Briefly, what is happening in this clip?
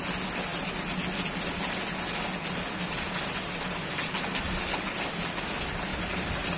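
Steady hard rain falling on a leafy tree, a dense even patter with scattered louder drops.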